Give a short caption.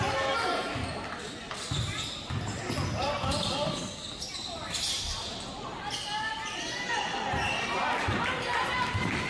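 Basketball dribbled and bouncing on a hardwood gym floor during play, with voices of players and spectators calling out throughout, in a large gym.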